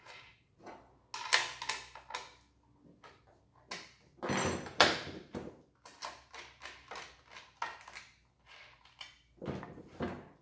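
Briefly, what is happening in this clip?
Irregular clicks, knocks and clunks of a Riwall RECS 2040 electric chainsaw and a spanner being handled on a wooden workbench while the saw's sprocket cover is unbolted and lifted off.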